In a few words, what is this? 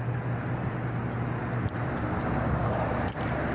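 traffic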